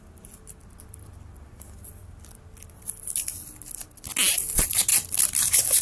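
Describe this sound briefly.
Printed plastic shrink-wrap sleeve being torn and peeled off a plastic toy capsule: several bursts of crinkly tearing.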